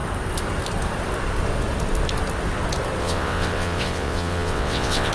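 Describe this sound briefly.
Jet engines of a Boeing 767 airliner on final approach.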